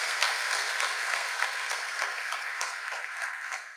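A large seated audience applauding: dense, steady clapping that tails off near the end.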